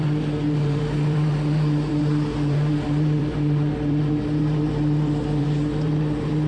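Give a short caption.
Hustler Surfer Pro compact stand-on mower running steadily while mowing: a constant engine drone whose pitch stays unchanged.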